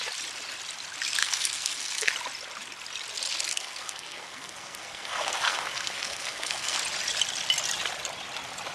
Ontario Place, Lake Shore Blvd W, Toronto, ON, Canada - ice clinking
Ice pieces clinking on gentle waves of Lake Ontario.
3 February 2021, ~02:00